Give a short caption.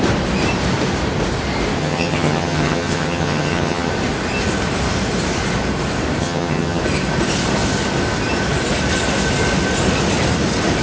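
Freight cars of a Union Pacific train rolling past on a curve: a steady rumble and rattle of steel wheels on rail with clicking over the rail joints.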